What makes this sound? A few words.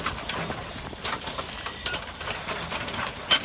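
hydraulic breaker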